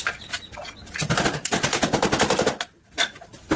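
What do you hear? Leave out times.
Rapid runs of sharp taps from fastening decorative wall panels in place.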